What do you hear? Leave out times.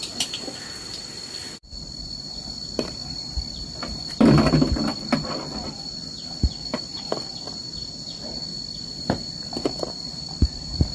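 Crickets or other insects trilling in a steady, high-pitched chorus.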